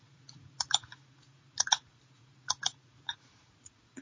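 Computer mouse clicks, several in quick pairs about a second apart, as a software menu and dialog are worked.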